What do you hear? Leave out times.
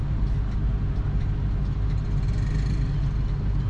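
Intercity coach's diesel engine idling steadily, heard from the driver's cabin while the bus stands parked.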